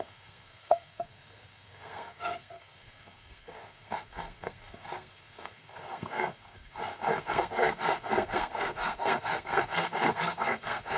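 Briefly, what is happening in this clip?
Hand saw cutting through a green bamboo culm, in quick back-and-forth scraping strokes.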